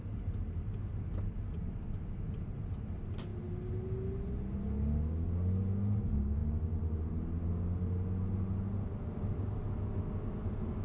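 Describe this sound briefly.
Cabin sound of a 2011 Audi TT Quattro's 2.0 TFSI turbocharged four-cylinder engine pulling the car along, heard with road noise from inside the car.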